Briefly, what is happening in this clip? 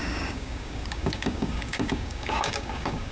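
Scattered small plastic clicks and knocks as a Raspberry Pi 3's clear plastic case is handled and a cable is plugged into it.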